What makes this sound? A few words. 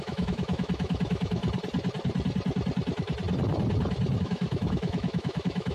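boat engine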